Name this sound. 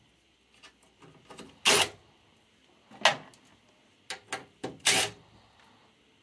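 sheet metal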